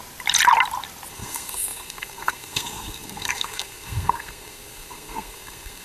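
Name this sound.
water bubbles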